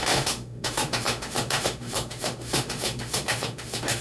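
A tarot deck being shuffled by hand, overhand: a steady run of soft card clicks, about five a second.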